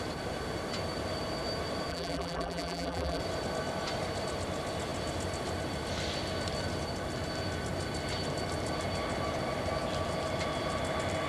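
Southern Pacific diesel-electric locomotives in dynamic braking, holding a freight back on a downgrade: a steady multi-toned whine over the rumble of the units. A fast, even ticking comes in after a few seconds.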